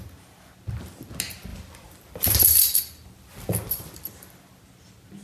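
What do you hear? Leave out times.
A metal ID tag on a Boston terrier's collar jingles in short bursts as the dog tussles with a kitten, along with soft scuffles and thumps on a tile floor.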